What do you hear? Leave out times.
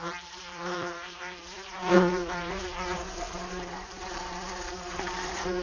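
A housefly buzzing, its drone wavering in pitch and swelling and fading as it flies about.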